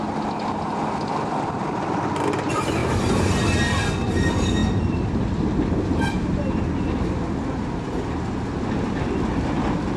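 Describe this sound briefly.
Diesel shunting locomotive running close past, its engine sounding steadily as it hauls a rake of goods wagons.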